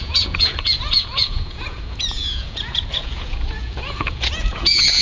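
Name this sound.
dog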